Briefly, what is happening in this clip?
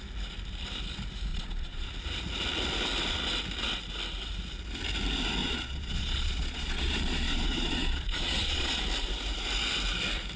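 Snowboard sliding and carving over snow, a continuous scraping hiss that swells and fades with the turns.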